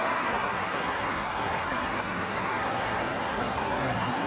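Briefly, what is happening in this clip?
Construction equipment's warning beeper sounding a steady run of beeps over machinery running on a work site.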